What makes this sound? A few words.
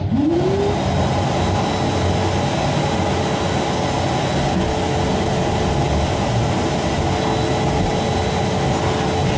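vacuum cleaner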